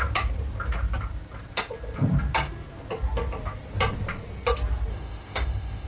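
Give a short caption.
Chopped carrot and ginger pieces tipped into a plastic blender jug, landing with many light, irregular clicks and taps.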